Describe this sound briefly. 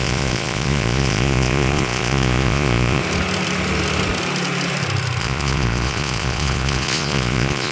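Vehicle engine and road noise while driving, a steady low hum.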